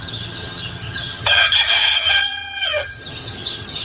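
A rooster crows once, about one and a half seconds in, a call of about a second and a half that drops in pitch at the end. Small birds chirp around it over a low steady hum.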